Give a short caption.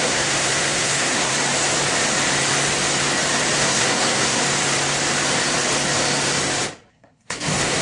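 Motorised rug-cleaning machine running steadily, with a motor hum under a strong hiss.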